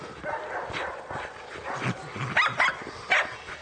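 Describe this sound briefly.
Scottish Terrier barking in play, repeated short barks in quick runs.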